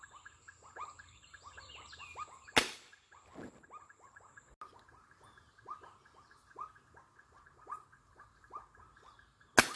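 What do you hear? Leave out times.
Air rifle fired several times at an iguana in a palm.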